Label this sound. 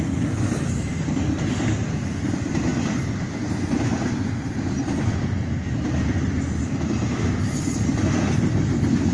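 freight train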